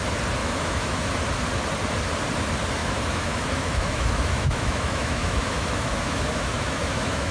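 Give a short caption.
Waterfalls pouring over rock ledges into pools: a steady rush of falling water.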